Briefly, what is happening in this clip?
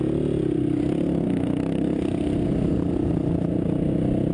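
Sport quad engines running close to the microphone.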